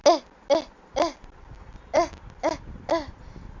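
A child's voice saying the short "e" sound of the letter E, six short syllables in two sets of three, each falling in pitch.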